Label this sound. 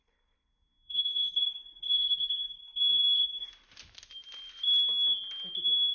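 smoke alarm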